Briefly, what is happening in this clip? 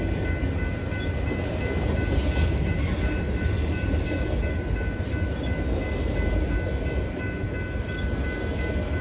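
Freight train cars rolling past close by: a steady rumble of steel wheels on the rails.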